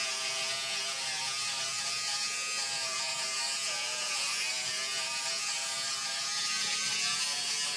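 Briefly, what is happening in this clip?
Electric shaver buzzing steadily while trimming beard stubble, its pitch wavering up and down as it is worked over the face.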